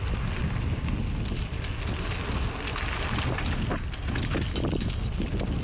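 A mountain bike rattling and knocking over a rough dirt trail on a descent, with uneven clatter throughout. Wind rumbles heavily on the microphone under it.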